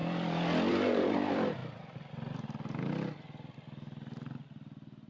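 Off-road dirt bike engines revving as the bikes ride past close by on a dirt trail. The loudest pass comes about a second in, with the engine note rising and falling. A second, shorter swell follows near three seconds, and then a quieter, steadier engine note.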